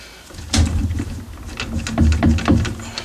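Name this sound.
lathe cross slide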